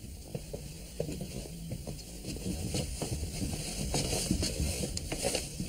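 Footsteps and shuffling of a group of people getting up and walking off across a studio floor: many soft, irregular steps, growing a little louder toward the end.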